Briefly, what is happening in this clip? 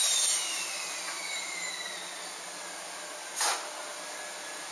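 JR Freight EF66 electric locomotive creeping up slowly to couple onto a freight train, with a steady running noise.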